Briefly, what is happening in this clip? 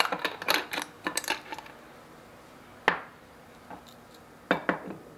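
Glass jars of coffee beans being handled: lids put on and the jars picked up and set down on a countertop. There is a scatter of clinks and knocks.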